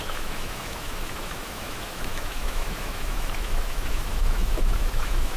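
Loud, steady rushing noise with a deep rumble underneath and a few light ticks: wind and water noise around an open bass boat on the lake.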